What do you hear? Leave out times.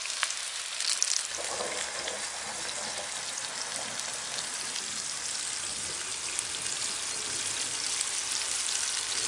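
Chicken strips deep-frying in hot oil in a pan over a campfire.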